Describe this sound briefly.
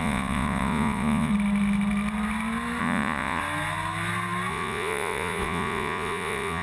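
Suzuki GSX-R 1000's inline-four engine at racing speed, its pitch climbing and falling through acceleration, gear changes and braking.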